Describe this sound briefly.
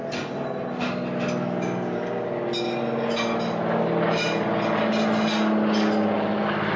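Helicopter flying overhead.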